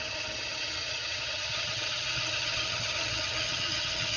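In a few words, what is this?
cordless drill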